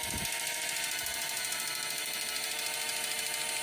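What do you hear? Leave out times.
Kitchen Mama battery-powered electric can opener (four AA batteries) running as it works its way around the rim of a can, its small motor and gears giving a steady whine while the blade cuts.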